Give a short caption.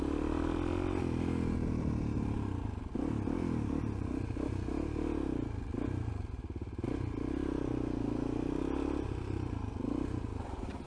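Suzuki DR-Z400E supermoto's single-cylinder four-stroke engine, heard from the rider's helmet, under way and rising and falling in pitch as it is revved through the gears.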